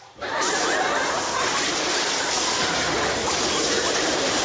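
Cold water gushing into a filled bathtub and churning the surface. It starts suddenly about half a second in and then runs steadily and loudly.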